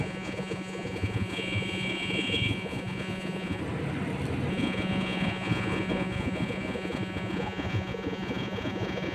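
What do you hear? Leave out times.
Roadside street noise: a steady hum of traffic under background chatter, with a few short, high vehicle horn toots.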